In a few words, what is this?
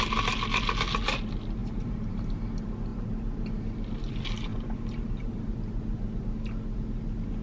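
drinking straw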